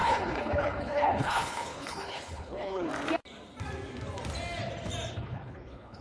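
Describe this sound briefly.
Indoor basketball game sounds: the ball bouncing on the hardwood court, high sneaker squeaks and players' voices.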